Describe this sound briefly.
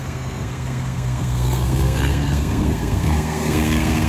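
Mahindra farm tractor's diesel engine running under load as it hauls a trolley loaded with soil over a rough dirt track.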